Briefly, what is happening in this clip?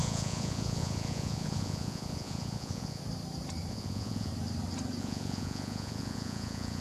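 Road traffic: a steady engine hum.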